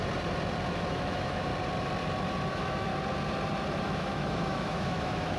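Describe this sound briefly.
Tractor-driven wheat thresher running steadily under load as wheat bundles are fed in, together with the Massey Ferguson 375 tractor's diesel engine that powers it. A steady whine that wavers slightly in pitch rides over the dense machine noise.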